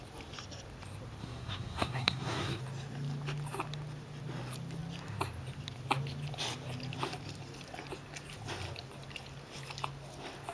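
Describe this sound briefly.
Miniature Bull Terrier bitch licking and cleaning her newborn puppies: a steady run of short, wet licking and smacking clicks.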